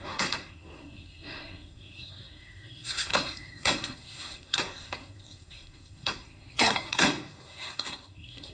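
An aluminium pressure-cooker pot knocking and clinking against the tawa and stove as it is handled: a run of sharp, separate metal knocks at irregular intervals, with the loudest pair about six and a half seconds in.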